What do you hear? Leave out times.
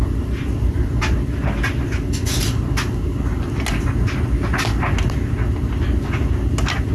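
Scattered light clicks and taps of a small screwdriver and a hard plastic diecast display base being handled as the screws holding the model truck are backed out, over a steady low hum.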